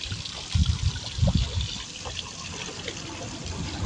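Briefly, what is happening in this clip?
Water running from an outdoor gooseneck tap into a plastic bottle and spilling over onto a metal drain grate: a faint, even splashing trickle.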